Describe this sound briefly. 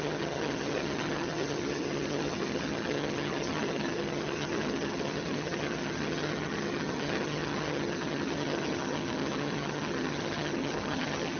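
Freight cars of a long mixed manifest train (tank cars, boxcars, covered hoppers) rolling past at speed, their steel wheels clattering and rumbling steadily and loudly on the rails.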